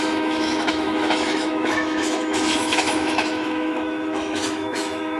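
Freight train of hopper wagons rolling slowly past, with scattered sharp wheel clicks over the rail joints and a steady pitched tone throughout. The sound eases a little near the end as the last wagon goes by.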